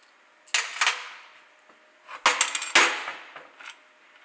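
Metal clanks from the cast-iron gearbox casing and a hand tool being handled and set down on a steel welding table: a few light clicks, then two pairs of loud, ringing clanks.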